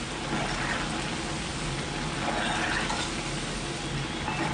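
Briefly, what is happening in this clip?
Small pieces of shankarpale dough deep-frying in hot oil in a kadhai, a steady bubbling sizzle of oil at medium-high heat, while a steel skimmer stirs through them.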